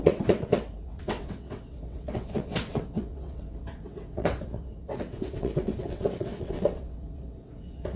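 Pork chops being shaken in flour inside a lidded container: a run of irregular thumps and rattles that dies down about six and a half seconds in.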